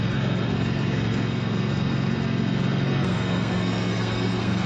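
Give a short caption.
Cordless drill boring into lumber in short runs.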